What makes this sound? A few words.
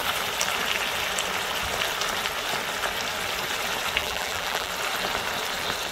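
frying pan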